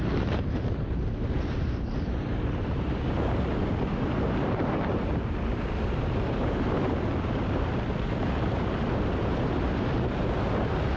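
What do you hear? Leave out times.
Wind buffeting the microphone of a moving rider's camera, a loud steady rumble with the noise of the ride underneath.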